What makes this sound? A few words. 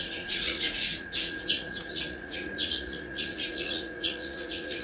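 bird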